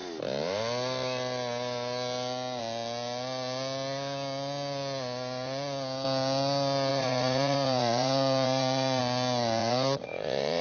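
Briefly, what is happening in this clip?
Gasoline chainsaw cutting into the trunk of a dead tree, running steadily at high revs.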